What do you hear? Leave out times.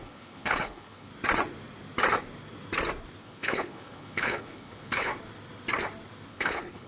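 Laminated pouch making machine running.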